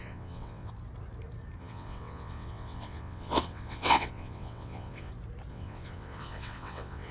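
Doberman chewing and crunching on the bones of a raw squirrel's head, with two sharp cracks a little past halfway.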